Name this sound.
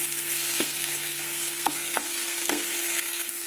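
frying food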